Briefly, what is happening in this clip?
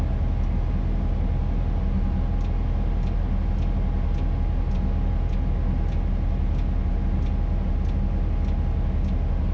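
Tadano 180G-5 crane's engine running steadily, heard from inside the operator's cab. A faint, regular ticking runs over the engine.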